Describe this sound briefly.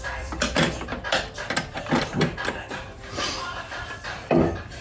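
Scattered clicks and knocks of a wooden bowl and a metal tool being handled as the bowl is taken off a wood lathe's chuck and set down.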